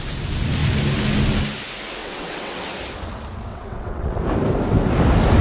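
A rushing, wind-like noise swells over about two seconds over a low hum, and both cut off suddenly. A second rush then builds near the end.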